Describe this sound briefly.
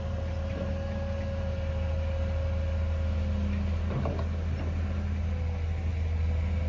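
A heavy earthmoving machine's diesel engine runs loud and steady, its drone shifting in level a few times as the load changes.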